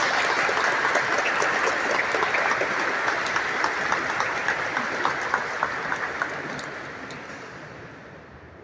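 Congregation applauding, a dense patter of hand claps that holds steady and then dies away over the last few seconds.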